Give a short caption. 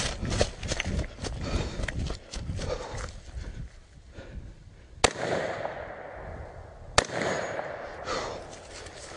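AR-15 rifle in .223/5.56 firing.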